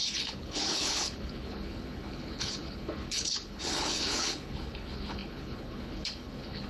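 A person slurping instant noodles in a series of loud, wet slurps, several in the first half, with quieter chewing and mouth clicks between.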